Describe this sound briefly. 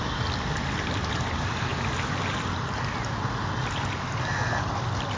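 Steady open-air ambience over a wide lake: wind and rippling water make an even rushing noise.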